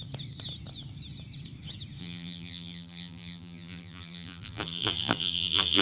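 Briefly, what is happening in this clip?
Birds chirping rapidly in quick high notes, with scattered light thuds of running footsteps.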